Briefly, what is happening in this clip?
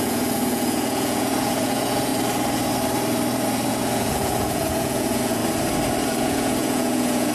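Band sawmill running steadily, its blade sawing a board off a pear log: an even, unbroken machine drone.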